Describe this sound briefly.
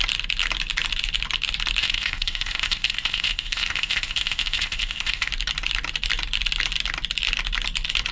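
Continuous fast typing on a Hex 3cv2 mechanical keyboard with Cherry MX Clear tactile switches, mounted plateless, and GMK keycaps: a dense stream of key clacks. Picked up by a condenser microphone.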